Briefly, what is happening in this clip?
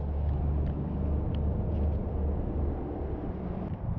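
Steady low rumble of highway traffic running over the overpass deck above, with a few light clicks scattered through it.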